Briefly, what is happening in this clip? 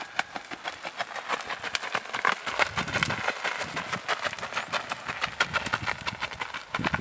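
A Tennessee Walking Horse's unshod hooves striking a gravel road in a fast, even four-beat gait: a quick, continuous run of hoofbeats.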